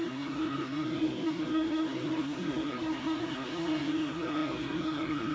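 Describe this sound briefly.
Gas-engine leaf blowers, a Scag Windstorm stand-on blower and a backpack blower, running steadily with a blowing hiss.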